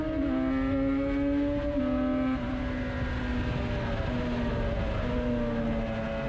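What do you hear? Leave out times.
Racing motorcycle's Yamaha RD350 two-stroke twin engine running hard on track, its pitch repeatedly climbing under acceleration and dropping away for corners, with stepped falls through the gears.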